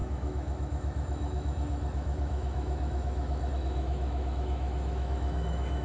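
Alaska Railroad EMD SD70MAC diesel-electric locomotive running while standing at the platform: a loud, steady low rumble with a quick throb from its 16-cylinder two-stroke diesel.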